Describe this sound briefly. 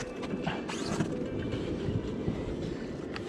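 Water slapping and sloshing against an inflatable boat's hull on open sea, a steady low rumble with a few sharp knocks.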